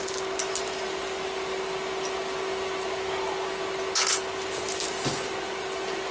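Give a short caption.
TIG welder arc striking a short tack weld on steel plate.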